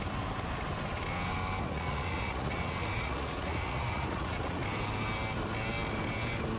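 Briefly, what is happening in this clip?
Racing kart engine heard from the driver's seat at full race pace, its pitch repeatedly climbing on the straights and dropping as the driver slows for corners.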